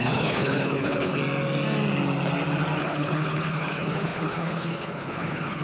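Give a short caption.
Several hobby stock race cars' engines running together as the field passes through the turn, their pitches rising and falling as the cars lift and get back on the throttle.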